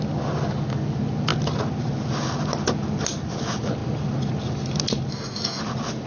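A few light clicks and taps of hands refitting the transmission speed sensor's wiring connector, over a steady low hum.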